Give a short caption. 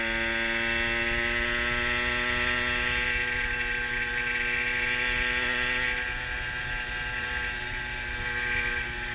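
A Fantic TI moped's small two-stroke engine running at a steady cruise, its pitch sagging slightly and recovering.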